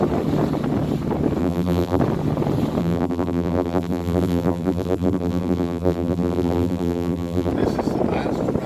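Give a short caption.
Small car ferry under way, its engine running with a steady low hum, and wind buffeting the microphone over the rush of river water along the hull.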